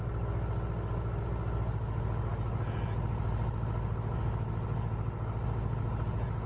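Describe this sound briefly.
Light aircraft's piston engine running steadily during the pre-takeoff run-up (magneto and idle checks), heard from inside the cockpit with the canopy open.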